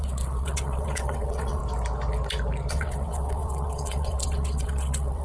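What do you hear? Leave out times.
Tabby cat eating shredded wet cat food from a plate: a run of small wet chewing and smacking clicks.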